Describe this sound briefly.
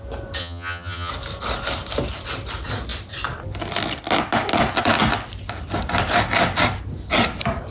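Kitchen knife cutting raw rabbit meat on a wooden chopping board, with irregular knocks of the blade on the board and meat pieces landing in a stainless-steel bowl.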